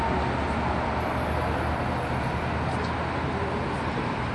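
A loudspeaker-amplified held note of the call to prayer breaks off right at the start. After it comes a steady outdoor wash of road-traffic noise, a low rumble with hiss over it.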